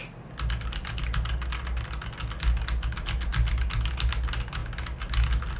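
Fast typing on a Royal Kludge RK100 mechanical keyboard with its stock red linear switches: a dense run of key clacks that starts about half a second in. These are standard, non-silent reds, plainly louder than Cherry Silent Reds.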